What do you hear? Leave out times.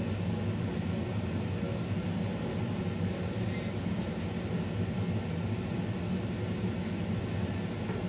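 A steady low mechanical hum that does not change in level, with a few faint clicks over it.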